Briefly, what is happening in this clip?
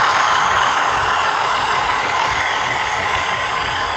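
HO scale model freight train rolling past on the track: a steady running noise of wheels on rail and the locomotive's motor, with a faint steady whine.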